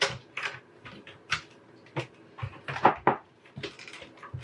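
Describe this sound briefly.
Plastic and metal parts of an Acer Aspire AX3812 desktop case clicking, knocking and scraping as the front bezel and metal drive cage are handled and fitted back together, in rapid, irregular succession.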